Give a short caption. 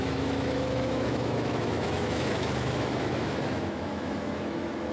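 Limited late model dirt-track race cars' V8 engines heard faintly, their pitch drifting up and down as the field runs slowed under a caution.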